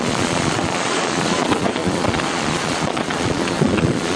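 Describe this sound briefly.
Aerial fireworks bursting in a continuous barrage of many bangs and crackles, one after another.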